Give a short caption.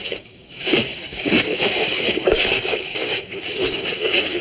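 Irregular rustling and crinkling of clothing and a top hat being handled, with scattered small clicks, as a magic trick is worked by hand.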